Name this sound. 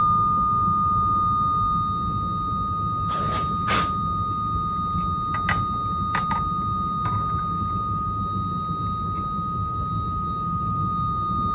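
loudspeaker tone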